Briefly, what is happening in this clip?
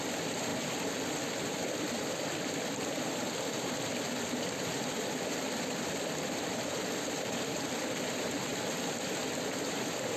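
Shallow stream running over rocks and stones: a steady rush of flowing water.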